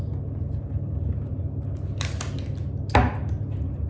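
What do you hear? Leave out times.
Pizza-cutter wheel rolling through a sheet of chickpea-flour dough on parchment paper.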